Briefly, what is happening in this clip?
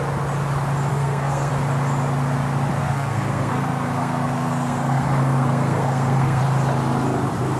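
Steady low engine hum from a distant motor, its pitch drifting slowly, with faint high bird chirps over it.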